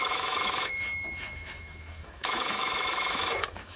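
Telephone bell ringing twice, each ring lasting about a second with a pause between: an incoming call, answered shortly after.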